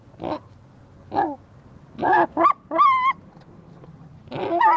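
A pig calling in a rapid string of short grunts and squeals, about six in all. The highest and longest is a squeal about three seconds in, and there is another run of squeals near the end; the pig is excited.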